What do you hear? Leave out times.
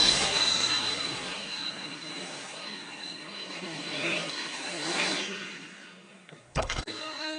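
Battery-powered leaf blower running steadily, a high electric whine over a rush of air as it blows grit and debris off a brick paver walkway.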